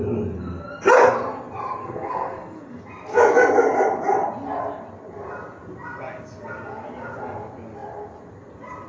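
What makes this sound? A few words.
dog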